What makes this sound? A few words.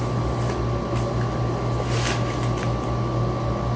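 handling noise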